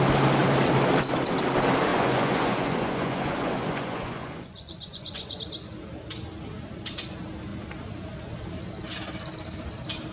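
Steady outdoor background noise with a brief run of fast, high clicking notes about a second in. After a sudden drop to quiet, a small bird gives a series of quick high chirps, then a fast high trill of about two seconds, the loudest sound.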